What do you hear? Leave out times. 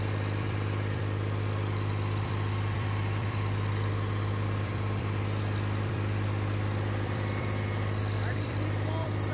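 Massey Ferguson tractor engine running steadily with a constant low hum.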